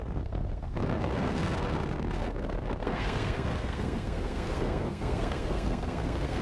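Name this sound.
wind noise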